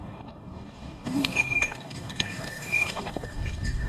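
A herd of reindeer crowded together, starting about a second in: a steady rustle with many small clicks, a single low grunt, and a few thin, high ringing tones.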